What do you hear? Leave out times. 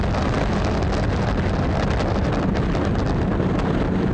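Yamaha MT-09's three-cylinder engine revving up and falling back again and again as the motorcycle accelerates and slows through corners, under heavy wind noise on the microphone.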